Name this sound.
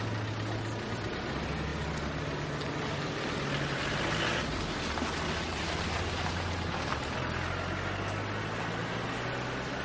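truck engine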